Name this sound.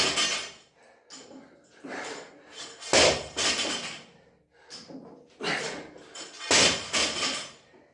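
barbell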